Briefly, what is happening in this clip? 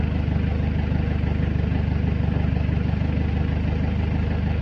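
Engine of a hydraulic pile-pressing rig running steadily at an even idle, a constant low hum.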